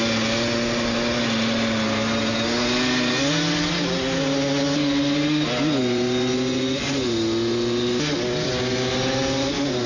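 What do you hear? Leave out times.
Vintage single-cylinder two-stroke ATV engines of a Yamaha Blaster and a Kawasaki Tecate 4 at full throttle in a drag race. The engine pitch climbs and drops back at each upshift, over and over.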